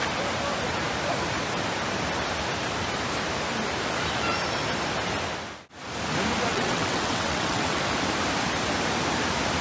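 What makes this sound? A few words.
waterfall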